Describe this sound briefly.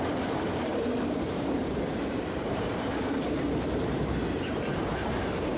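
Freight train of autorack cars rolling past at close range: a steady, loud rumble and rattle of steel wheels clicking over the rail, with now and then a faint wheel squeal.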